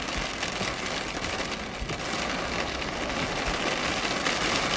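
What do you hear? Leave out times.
Rain falling steadily on a moving car's roof and windscreen, heard from inside the car as an even hiss, with the car's road noise underneath.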